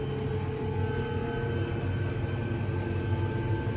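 Fendt tractor's engine running at a steady working speed, heard as a constant drone with a steady hum inside the cab as the tractor drives across the field spraying.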